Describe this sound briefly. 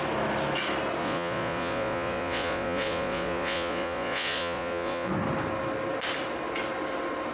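Stick (MMA) arc welding on 2 mm hollow steel with a 2 mm electrode at the welder's lowest amperage. The arc is struck and held in short tacks, giving irregular sharp crackles and pops.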